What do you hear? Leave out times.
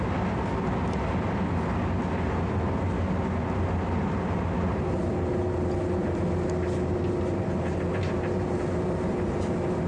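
Running noise inside an ICE 2 high-speed train at speed: a steady rumble of the wheels on the rails with a steady hum.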